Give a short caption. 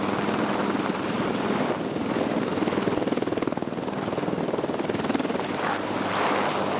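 Marine AH-1Z Viper attack helicopter flying by, with steady rotor and turbine noise.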